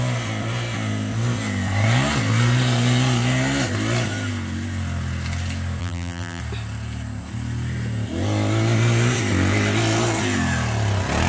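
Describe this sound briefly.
Dirt bike engine revving up and down as it is ridden, its pitch rising and falling again and again.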